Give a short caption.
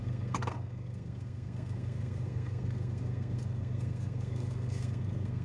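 1984 Nissan 720 pickup's engine idling steadily while warming up after a cold start, heard from inside the cab.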